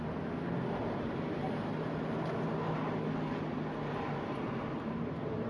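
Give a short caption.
Car driving on a city street, heard from inside the cabin.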